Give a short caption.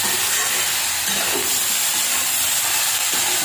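Sponge gourd pieces with onions and chana dal sizzling in a kadhai while being stirred with a spatula: a steady frying hiss with a few light scrapes of the spatula on the pan.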